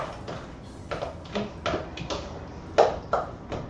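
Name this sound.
spoon and bowl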